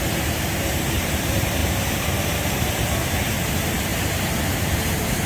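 Steady rushing noise of river water flowing over rock cascades, with a low, uneven rumble of wind on the microphone.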